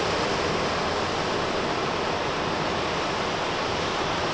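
Loud, steady rushing noise, beginning abruptly just after the start and holding even throughout.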